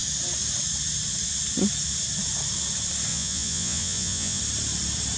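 A macaque gives one short call about one and a half seconds in, over a steady high hiss.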